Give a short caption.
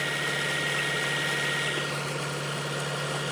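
Tractor engine running steadily, driving a tubewell turbine pump, with muddy water gushing from the discharge pipe into a pit.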